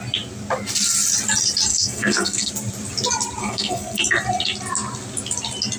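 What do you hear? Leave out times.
Egg-coated beef shami kababs frying in hot oil, sizzling and crackling with scattered pops.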